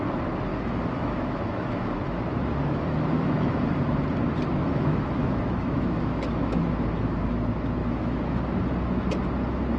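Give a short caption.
Steady road and tyre noise with a low engine hum inside a moving car's cabin.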